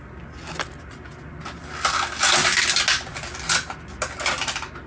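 Plastic blister packaging on a Matchbox diecast card crackling and clicking as it is pried open: a run of scattered clicks and crinkles, busiest about two to three seconds in.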